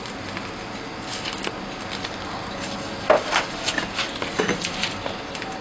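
A few sharp clinks and knocks of kitchen utensils and containers being handled, the loudest two about three seconds in, followed by several lighter ones, over steady background noise.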